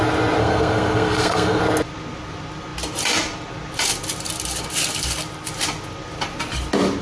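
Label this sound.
induction cooktop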